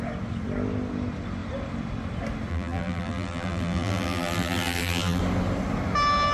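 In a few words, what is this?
motorcycle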